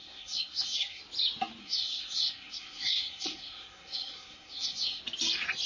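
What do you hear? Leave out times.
Small birds chirping rapidly and continuously.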